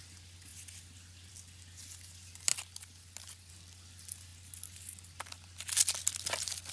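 Dry, withered sour-orange leaves crackling and rustling as they are pulled off rooted cuttings by hand, in scattered crackles that are busiest about five and a half seconds in. A steady low hum runs underneath.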